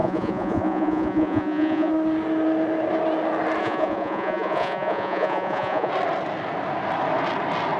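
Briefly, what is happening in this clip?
Avro Vulcan XH558's four Rolls-Royce Olympus turbojet engines as the delta-wing bomber flies past overhead.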